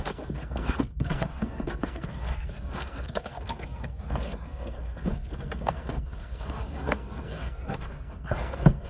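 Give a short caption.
A folding knife slicing through packing tape on a cardboard box in a run of short, sharp scrapes and clicks.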